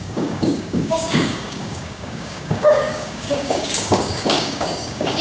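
Marker pen strokes and taps on a whiteboard as words are written in large letters, with short bits of voice in the room. The loudest moment is a sharp sound about halfway through.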